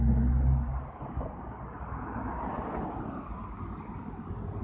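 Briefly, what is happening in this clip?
Street traffic.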